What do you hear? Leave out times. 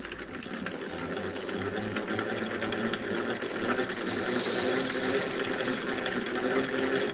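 3D-printed hand-crank generator being cranked by hand, its rotor spinning with a steady mechanical whir.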